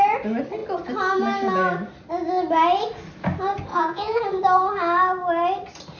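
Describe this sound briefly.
Children's voices talking, the words not made out.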